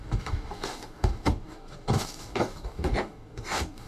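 Cardboard trading-card hobby box and its plastic wrapping being handled and torn open by hand: irregular crinkles, rubs and scrapes, several a second.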